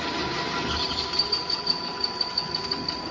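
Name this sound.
CNC drilling machine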